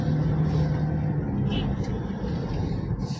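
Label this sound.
vehicle horn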